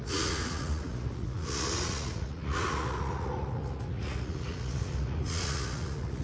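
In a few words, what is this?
breathing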